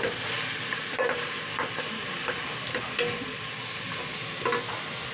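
Pork ribs sizzling in a metal pot with tomato and onion while a wooden spoon stirs them, knocking and scraping against the pot about once a second. This is the sauté stage that draws the juices out of the meat before water is added.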